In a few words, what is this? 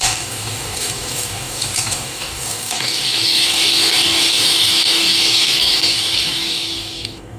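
frying pan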